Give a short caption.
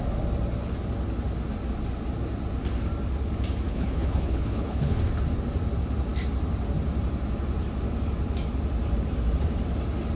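Transit bus running, heard from inside the cabin as a steady low rumble.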